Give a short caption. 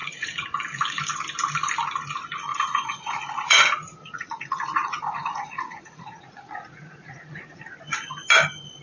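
Cooking water from boiled greens poured off from a pressure cooker into a steel bowl, a ladle holding back the leaves: a thin, faint trickling stream.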